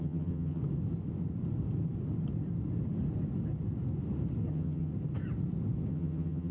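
Steady low roar of a Boeing 777's engines and rushing air, heard inside the passenger cabin on the landing approach with the flaps extended.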